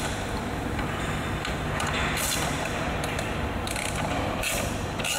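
Light, scattered clicks and taps of small metal parts being handled as the fuel injectors and fuel rail on top of the engine are repositioned by hand, with a few louder clicks near the end.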